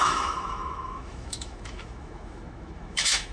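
A pump-action shotgun being handled. About half a second in comes a metallic clatter with a short ringing note, and near the end a quick double click, like the action being worked.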